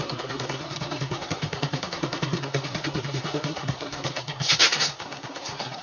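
CNY computerized embroidery machine stitching a design, sped up: rapid, even needle clicking over a steady motor hum, with a brief hiss about four and a half seconds in.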